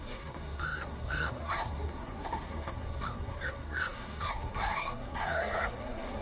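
Schnauzer puppy whining in a run of short, high whimpers that rise and fall in pitch, ending with one longer falling whine about five and a half seconds in. A steady low hum runs beneath.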